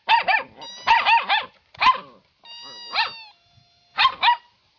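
A kitten mewing over and over: short, high-pitched cries in quick clusters, with a few longer held mews between.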